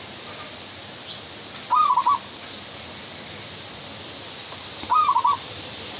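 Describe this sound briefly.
Zebra dove calling.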